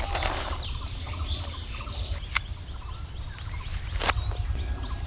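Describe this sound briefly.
Outdoor ambience of birds chirping over a steady high hiss and a low rumble, with several sharp knocks.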